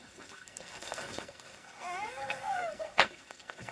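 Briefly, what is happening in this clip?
Water splashing.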